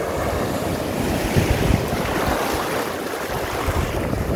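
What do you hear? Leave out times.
Small surf breaking and washing up over shallow sand, swelling and easing in repeated surges, with wind buffeting the microphone.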